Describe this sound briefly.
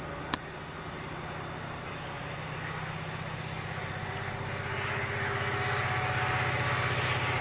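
A train heard approaching along the line.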